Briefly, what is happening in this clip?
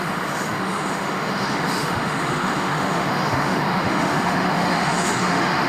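Steady hum of distant road traffic.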